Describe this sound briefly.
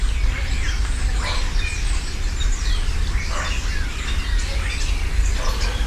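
A tree full of small birds calling, a dense chatter of short, overlapping chirps and calls, over a steady low rumble.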